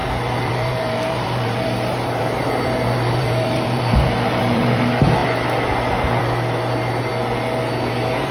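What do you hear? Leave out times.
Hart Pet Grade upright vacuum cleaner running steadily while it is pushed over carpet.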